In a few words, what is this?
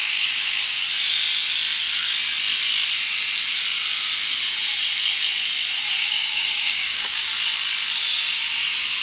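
electric toothbrush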